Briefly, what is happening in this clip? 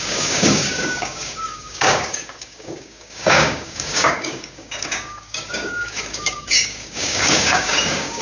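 Large woven plastic debris sacks rustling and crackling as they are handled and stuffed with demolition rubble, with irregular knocks and crunches from the debris going in.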